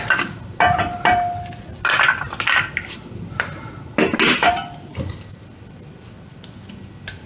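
Metal clinks and clanks as the last caliper bolt is drawn out and the Brembo front brake caliper is worked off its mount. A few of the knocks ring briefly, and the loudest clank comes about four seconds in.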